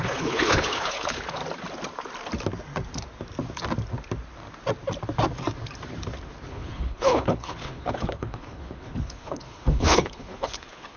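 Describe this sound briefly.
Kayak being paddled on a river: paddle strokes in the water, with sharp knocks now and then at irregular intervals.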